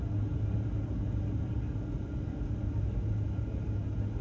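Steady low rumble of a Boeing 737-800's CFM56 engines and the airflow, as heard inside the passenger cabin during the descent.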